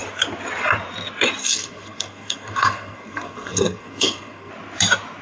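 Metal spoon clinking against the inside of a metal pressure cooker while raw beef chunks are stirred in it: a string of irregular light clicks, one about every half second.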